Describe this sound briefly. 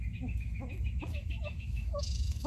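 Backyard hens clucking softly.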